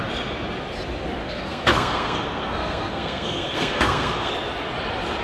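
Squash ball impacts during a rally on a glass court: three sharp cracks about two seconds apart, over a steady murmur from the audience.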